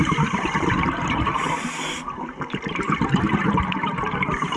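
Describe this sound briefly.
Underwater bubbling and water noise picked up by a camera underwater.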